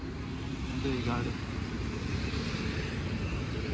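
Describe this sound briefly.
Indistinct voices of people talking nearby over a steady low rumble of background noise.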